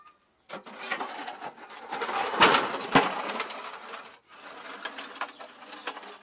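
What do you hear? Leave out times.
A flat metal scraper on a long wooden handle scraping and raking embers and ash across the brick floor of a wood-fired oven.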